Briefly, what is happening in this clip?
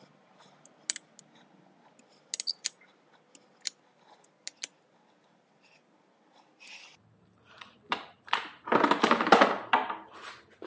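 Scattered small metallic clicks and taps of hand tools and bolts against an electric motor's casing and brackets.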